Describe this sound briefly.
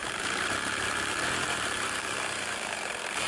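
Reciprocating saw cutting through a plastic livewell tube.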